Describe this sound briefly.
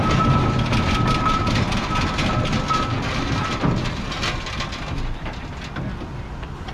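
Fowler steam ploughing engine running.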